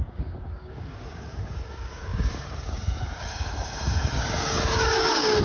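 FMS BAE Hawk 80mm electric ducted-fan model jet flying past: the high whine of its fan grows steadily louder as it closes in and is loudest near the end, as it passes close by.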